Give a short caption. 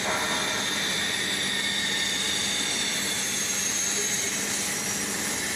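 Cylindrical grinding machine running: a steady mechanical hiss and whine from the grinding-wheel spindle and drive, over a constant low hum.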